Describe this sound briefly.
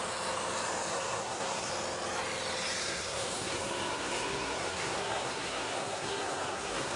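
Spray foam gun spraying open-cell foam with a steady hiss that swells now and then, over the constant drone of machinery running.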